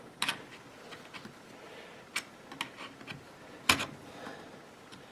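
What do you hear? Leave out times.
Scattered faint clicks and taps of a thin metal pick working the plastic housing and wire clip of a Husqvarna Rancher 455 chainsaw as the ignition wire is unclipped; a handful of sharp clicks.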